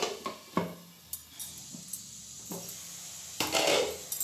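Steel-rimmed glass lid clinking against the rim of a nonstick kadai as it is set on and shifted: several sharp clinks with a short ring. Near the end, a brief louder rush of hiss as the lid comes off the frying spinach masala.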